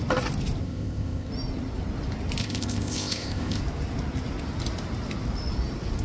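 Plastic bag crinkling and rustling in the hands as its mouth is tied shut around an air-layered branch, with a few light clicks near the start and a louder crinkle about two and a half seconds in.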